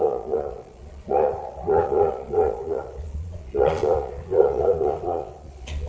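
A dog barking, a run of short barks about once a second.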